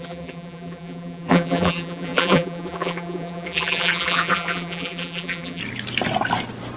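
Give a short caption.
Sharp clinks and knocks of tableware on a wooden tray.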